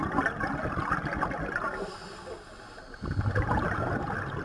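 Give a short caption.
A scuba diver's regulator exhaling bubbles underwater, heard muffled through a camera housing.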